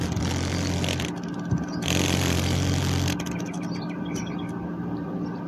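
Male superb dog day cicada held between fingers, buzzing in a distress call: a rapid pulsing buzz that stops about three seconds in.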